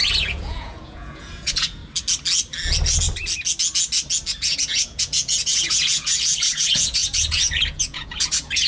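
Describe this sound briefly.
A flock of budgerigars chattering and warbling without a break, many short chirps and squawks overlapping one another.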